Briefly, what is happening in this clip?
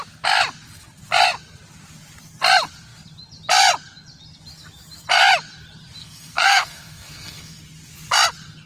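Common raven cawing.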